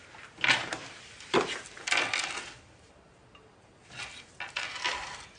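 Household clatter of crockery and cutlery: two sharp knocks about a second and a half apart, then a short clattering, and a few fainter knocks later on.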